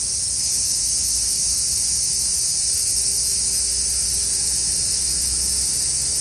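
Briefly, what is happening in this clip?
Outdoor summer ambience: a steady high-pitched chorus of insects, with crows cawing a few times.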